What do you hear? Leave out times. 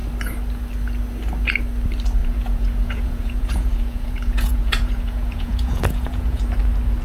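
A person biting and chewing a crunchy almond cookie close to the microphone: faint, scattered crunches and clicks over a low steady hum.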